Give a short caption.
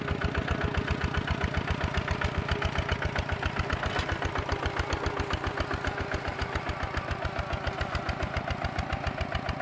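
Single-cylinder diesel engine of a two-wheel walk-behind tractor running steadily with a rapid, even chugging as it pulls a plow through the soil.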